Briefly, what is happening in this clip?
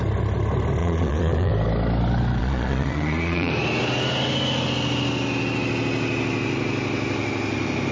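Cummins diesel pickup truck engine running while the truck is driven.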